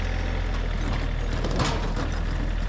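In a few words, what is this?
crawler engine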